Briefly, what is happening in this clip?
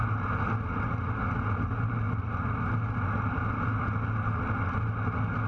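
Steady wind rush and rumble buffeting an action camera's microphone on a road bicycle rolling at speed, with the hum of tyres on asphalt.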